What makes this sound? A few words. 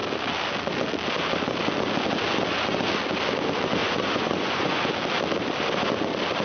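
fireworks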